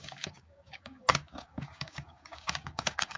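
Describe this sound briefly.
A DVD disc and its plastic keep case being handled: a run of light plastic clicks, scrapes and rustles.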